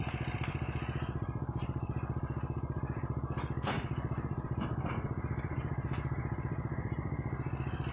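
Single-cylinder engine of a motorcycle loader-rickshaw idling with a steady, rapid beat. About four seconds in there is a sharp metallic clank as a man climbs onto the rickshaw's metal cargo frame carrying a tub, with a couple of lighter knocks just after.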